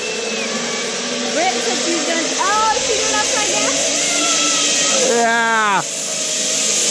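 Zip-line trolley running along the steel cable as a rider goes down, a steady whirring hiss that builds over several seconds. Voices call out over it, and near the middle a falling, whoop-like cry ends as the hiss drops off suddenly.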